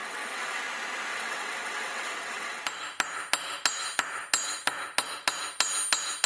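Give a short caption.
A steel hammer striking rusty metal on a small steel anvil, in quick runs of blows with short pauses.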